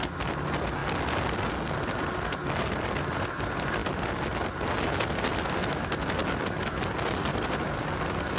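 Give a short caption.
Three Evinrude E-TEC G2 300 two-stroke V6 outboards running hard at speed, a steady engine drone under loud wind rushing over the microphone and the hiss of the wake.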